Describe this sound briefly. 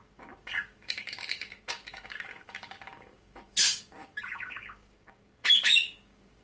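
Budgerigar warbling and chattering, mixing in mimicked Indian ringneck parakeet calls and its imitation of a ball being thrown.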